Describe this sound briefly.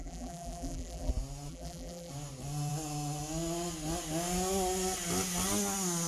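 Go-Ped Trail Ripper scooter's small two-stroke engine revving under throttle.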